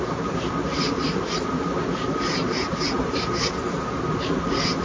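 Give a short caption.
Pencil scratching on paper in quick, short, irregular strokes as shapes are sketched, faint, over a steady thin background hum.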